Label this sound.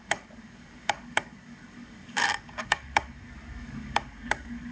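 transmitter buttons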